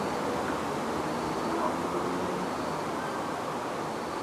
outside night ambience